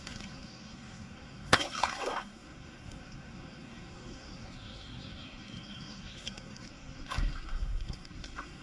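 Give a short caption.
Water trickling and sloshing in irregular spurts.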